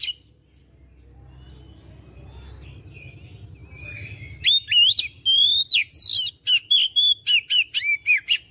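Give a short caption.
Oriental magpie-robin singing in loud bursts of rapid, varied whistles and sharp notes.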